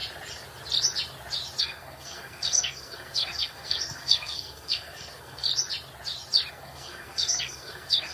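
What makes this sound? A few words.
grebe chick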